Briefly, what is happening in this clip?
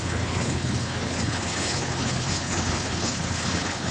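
Demolition excavators at work: diesel engines running steadily under load, with scattered crunching and cracking as their hydraulic crushers break up reinforced concrete.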